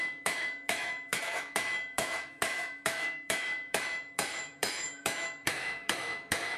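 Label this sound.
hammer on anvil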